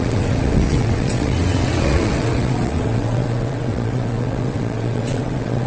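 Steady low mechanical hum under a constant background rush, with a few faint light clicks.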